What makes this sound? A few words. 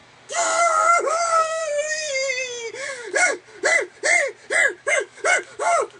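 man's voice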